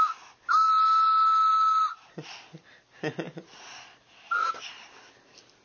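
Toy train whistle blown in toots: a short toot ending just after the start, a steady breathy blast of about a second and a half, then a brief toot near the end.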